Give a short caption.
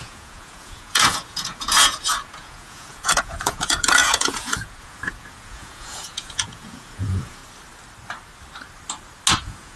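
Cookware and utensils being handled: a frying pan and kitchen things knocking and clattering in short runs.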